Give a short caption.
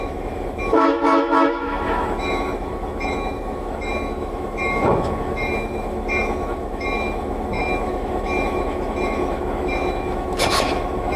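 EMD GP9 diesel locomotive's two-stroke V16 engine running steadily close by.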